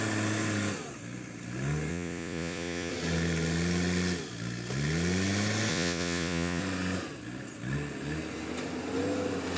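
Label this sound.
backhoe loader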